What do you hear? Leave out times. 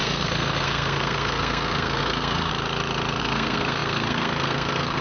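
Cub Cadet snowblower's single-cylinder engine running steadily under load while clearing snow.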